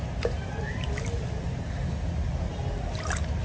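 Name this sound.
water splashing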